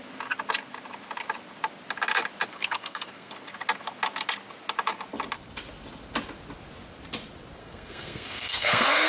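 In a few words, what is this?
heat gun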